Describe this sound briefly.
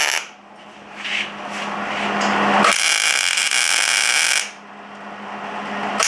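Wire-feed (MIG) welder arc tacking steel.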